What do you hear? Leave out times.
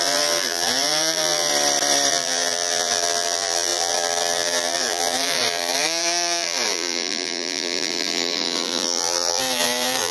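Two-stroke chainsaw cutting into a standing birch trunk for a felling cut, at full throttle with its pitch dipping as the chain loads up in the wood.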